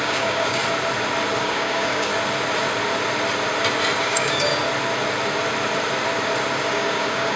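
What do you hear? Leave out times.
Steady hum of a fiber laser marking machine's cooling fan, with a few faint ticks now and then.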